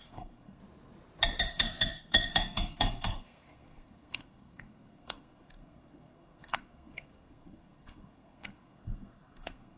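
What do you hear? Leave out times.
A wire balloon whisk and a silicone spatula mixing a thick cream in a glass bowl: soft scrapes and light ticks throughout.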